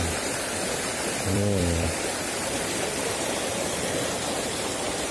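Shallow rocky stream running over stones, a steady rush of water, with a short vocal sound from a man about one and a half seconds in.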